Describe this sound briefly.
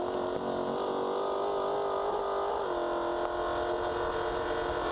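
Pro Light short-course off-road race truck's engine running hard at high revs, heard from inside the cab.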